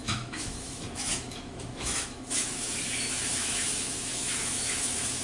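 Commercial pre-rinse spray valve hosing water onto a perforated polyurethane floor mat on a stainless dish table: a few short spurts at first, then a steady spray from about two and a half seconds in.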